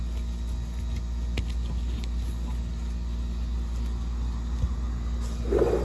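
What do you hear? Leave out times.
Steady low rumble, like a motor running.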